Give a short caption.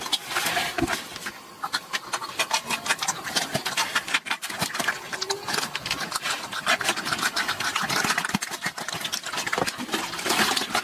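Pigs eating wet mash from a metal bowl: a fast, continuous run of wet chewing and slurping, in stretches with short pauses.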